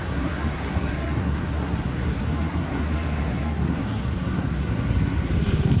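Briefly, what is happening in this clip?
Street traffic of motorbikes and cars driving past.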